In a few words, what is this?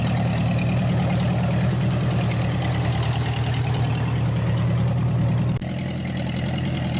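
tractor engine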